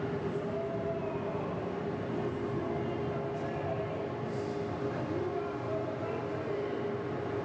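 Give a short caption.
Several electric fans and a blower running together: a loud, steady rush of air with a constant motor hum.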